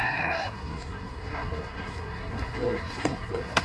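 A high voice holds one long, drawn-out call that falls in pitch at the start, like a cheer shouted from the stands or the dugout. Faint scattered voices follow, and there is a single sharp click near the end.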